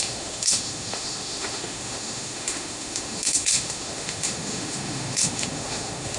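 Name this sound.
campfire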